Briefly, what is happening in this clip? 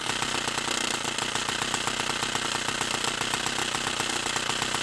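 Stihl 056AV 81cc two-stroke chainsaw started from cold.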